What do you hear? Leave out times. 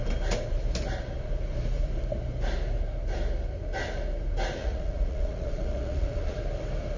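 Light taps and knocks as a plastic twin-bell alarm clock is handled and set down on a board, scattered through a steady low electrical hum.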